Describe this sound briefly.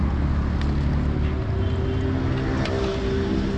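Busy street traffic: a steady rumble of engines.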